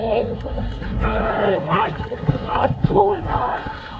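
Young players' voices shouting calls during open rugby play, over the running footsteps of the camera-wearing referee and a low wind rumble on the body-worn microphone.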